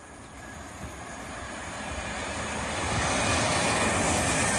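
A GWR Networker Turbo diesel multiple unit approaching: its diesel engines and wheels on the rails grow steadily louder over the first three seconds or so, then hold loud as the train draws near.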